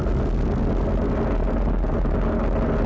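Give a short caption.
Falcon 9 rocket's first stage, its nine Merlin engines firing during ascent.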